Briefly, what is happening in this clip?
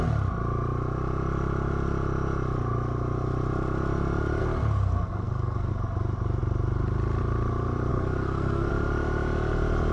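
Yamaha TW 125's single-cylinder four-stroke engine, breathing through an aftermarket Akrapovic exhaust, heard from a camera on the bike.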